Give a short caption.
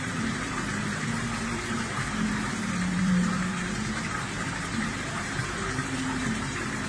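Steady gush of water pouring from a pipe outlet and splashing into a koi pond.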